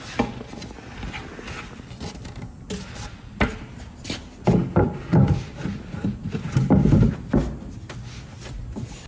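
Wooden cabinet panel being handled and fitted onto a cabinet box: rubbing and scraping of wood on wood, with scattered sharp knocks and a loud cluster of knocks about four to seven seconds in.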